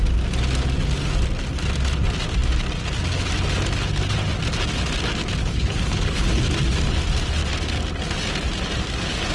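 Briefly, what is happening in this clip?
Heavy rain pouring down onto hard surfaces in a thunderstorm, a steady loud downpour with low rumbling that swells and fades several times.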